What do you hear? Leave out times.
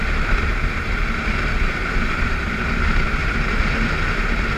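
BMW F650GS motorcycle engine running at a steady cruise on a gravel road, with a constant low wind and road rumble under the engine drone.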